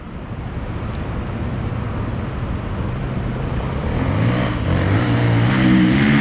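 Enduro motorcycle engine pulling up a steep hill, growing steadily louder as it approaches; in the last few seconds its revs rise and fall.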